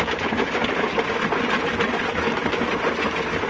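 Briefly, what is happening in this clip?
Metso GP100 cone crusher with a coarse chamber running under load: a dense, continuous rattle and grinding of stone being crushed over a steady machine hum.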